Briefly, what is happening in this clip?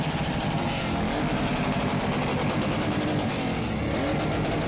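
Several motorcycle engines revving together, loud and continuous, their pitch rising and falling over and over.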